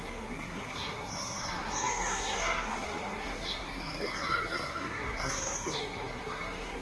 Rue Vaugelas, Aix-les-Bains, France - Tutti bruyant
La fin de la récréation à l'école du Centre, les cloches de Notre Dame sonnent avant celle de l'école, les martinets crient dans le ciel, voitures de passage, retour au calme.
Auvergne-Rhône-Alpes, France métropolitaine, France, 4 July